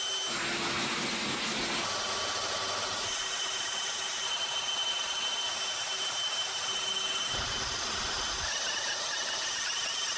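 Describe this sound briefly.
Power drill boring holes into the solid steel of a forklift fork with a twist bit. The motor whines steadily under load with a grinding cutting noise.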